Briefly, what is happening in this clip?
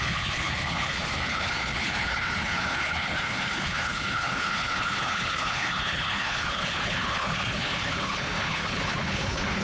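Twin turbofan engines of an Airbus A320-family jetliner taxiing at low thrust: a steady whine over a low rumble.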